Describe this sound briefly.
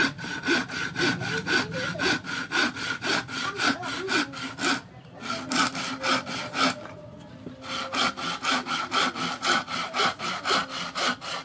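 Homemade hand saw.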